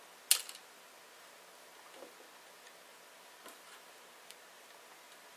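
A sharp click about half a second in, followed by a few scattered faint ticks and taps: small hard parts being handled on an RC crawler's axle.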